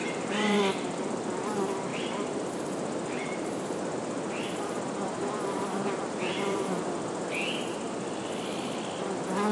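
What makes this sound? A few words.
flying insect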